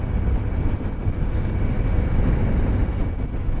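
Steady rumble of strong wind buffeting the microphone over the running engine and tyres of a Hero scooter cruising on a highway at about 60–70 km/h, with a faint steady whine.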